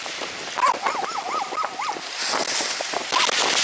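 An animal's whining call, wavering up and down in pitch about four times a second for roughly a second and a half, over scattered clicks and knocks and a rising hiss of wind or surf.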